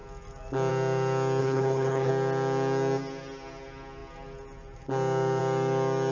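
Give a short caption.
The MS Chi-Cheemaun ferry's ship's horn sounding long, deep blasts of several steady tones.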